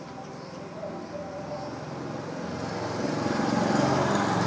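A motor vehicle's engine approaching along the road, growing steadily louder through the second half.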